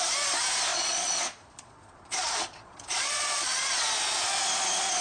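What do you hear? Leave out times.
Milwaukee M18 cordless electric chainsaw cutting through a large log. After a few light clicks.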